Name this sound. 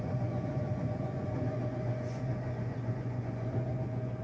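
electric motor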